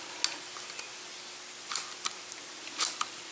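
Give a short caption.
Lock pick and tension wrench working the pin stacks of an Assa-Abloy SCD six-pin lock: faint, irregular sharp clicks and ticks as pins are lifted and set, with a few louder clicks spread through.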